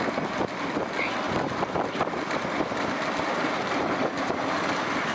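Steady running noise of a moving road vehicle on a highway, with engine and tyre noise and no distinct strikes or calls.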